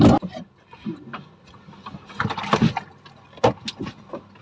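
Fishing tackle handled on a boat: scattered clicks and knocks of rod and reel, with one sharp click about three and a half seconds in.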